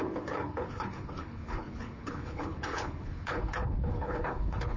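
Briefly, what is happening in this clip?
Irregular metallic clicks and knocks as a fuel level sender, with its metal mounting plate, float arm and wires, is worked back out through the sender opening of a Honda Valkyrie fuel tank.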